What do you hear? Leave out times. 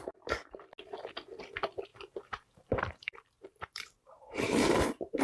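Close-miked eating of galbitang with rice and glass noodles: wet chewing clicks throughout.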